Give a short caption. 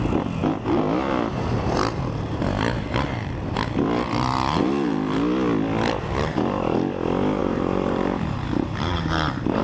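A 2019 Yamaha YZ250F's single-cylinder four-stroke engine, heard up close from the handlebars, revving up and falling back again and again as the bike accelerates, shifts and slows over the track.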